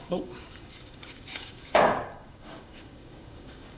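A plywood board knocked down against the wooden fence and base of a table-saw crosscut sled: one sharp wooden knock about one and a half seconds in, with faint handling sounds around it, as the test board is checked for square.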